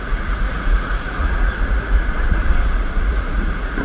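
Steady rush of whitewater river rapids, with an uneven low rumble underneath.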